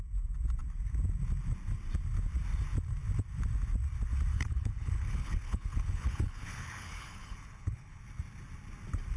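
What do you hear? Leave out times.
The Smiler roller coaster train climbing its chain lift hill with a low rumble and a few faint clicks.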